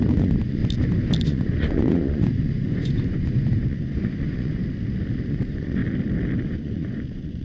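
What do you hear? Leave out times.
Horse galloping on grass cross-country, heard from the rider's hat camera: a loud, even low rumble of wind on the microphone and hoofbeats, with a few sharp clicks.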